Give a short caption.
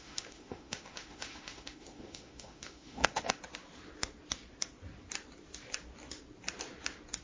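Two pairs of scissors snipped in the air close to a microphone.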